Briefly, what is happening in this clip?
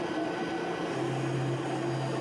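XYZ 560HD CNC mill roughing aluminium flat out with a WNT CircleLine DLC-coated end mill: a steady high spindle whine and cutting noise.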